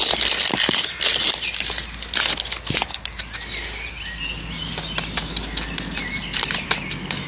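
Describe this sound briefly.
Close handling noises.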